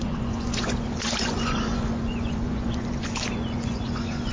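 Short splashes of water as a fish is let go from the hands and a landing net is worked in shallow water, loudest about a second in and again near three and a half seconds.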